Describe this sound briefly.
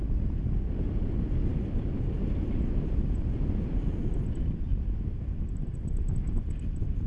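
Wind rushing over an action camera's microphone held out on a pole from a tandem paraglider in flight: a loud, steady low rumble.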